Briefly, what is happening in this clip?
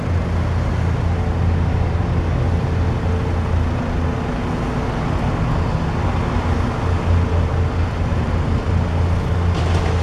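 Diesel engine of a long-reach demolition excavator running steadily under load.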